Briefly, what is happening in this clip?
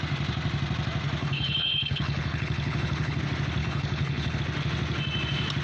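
Mini tractor's small petrol engine idling with an even, rapid beat.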